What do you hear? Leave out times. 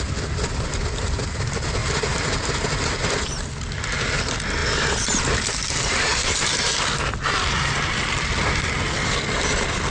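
Small electric RC rock crawler's motor and gears whirring in spurts as it crawls over rocks, with a few sharp clicks. A steady low rumble sits underneath.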